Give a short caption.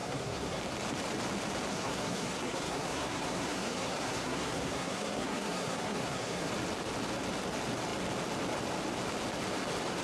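Rain falling on a car's roof and glass, heard from inside the cabin.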